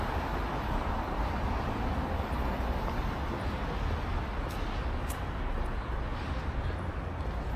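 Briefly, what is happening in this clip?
City street traffic noise: a steady rumble of passing cars and other vehicles.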